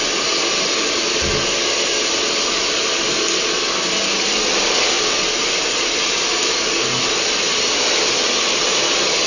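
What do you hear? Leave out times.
Hair dryer running with a steady hiss, with three faint snips of scissors cutting through a thick ponytail.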